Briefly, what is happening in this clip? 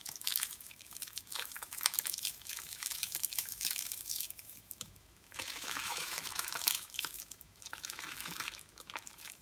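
Hands squeezing and kneading soaked, mushy soap chunks in sudsy water. The wet squishing comes in irregular bursts with short pauses between squeezes.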